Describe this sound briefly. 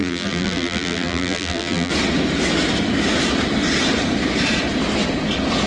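Freight cars of a Norfolk Southern manifest train rolling past: a steady rumble of steel wheels on rail with a quick, continuous clickety-clack of wheels over rail joints.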